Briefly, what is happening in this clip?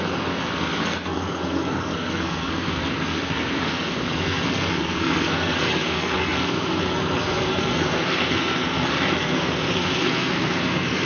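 Boeing 737-800's CFM56 jet engines running at taxi power as the airliner taxis: a steady engine noise with a low hum.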